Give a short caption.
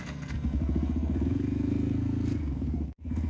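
Dirt bike engine running under way.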